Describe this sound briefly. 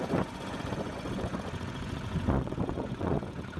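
Kubota ZT155 walking tractor's single-cylinder diesel engine running steadily under load as it drags a loaded trailer through a muddy rice field.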